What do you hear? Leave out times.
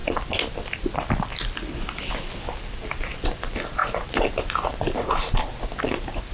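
Biting and chewing a chocolate maritozzo, a soft cream-filled bun: a run of irregular, sharp mouth clicks and smacks, with no break.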